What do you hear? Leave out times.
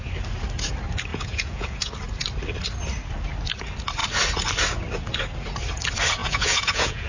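Close-mic eating sounds.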